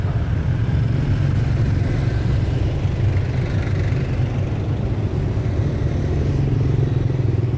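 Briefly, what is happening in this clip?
Motorbike traffic on a street: small engines running and tyres on the road, a steady low rumble that swells and fades as bikes pass.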